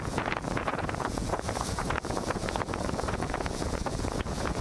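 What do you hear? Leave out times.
Strong wind blowing across the microphone: a loud, continuous low rumble with constant gusty flutter.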